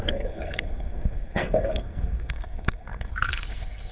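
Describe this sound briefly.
Underwater sound heard by a submerged camera: a steady low rumble of moving water with scattered sharp clicks and knocks, and a few brief high squeaks.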